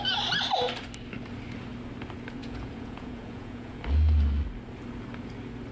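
A toddler gives a short squealing giggle about half a second in. Near the end, a small handheld back massager buzzes briefly with a low hum for about half a second.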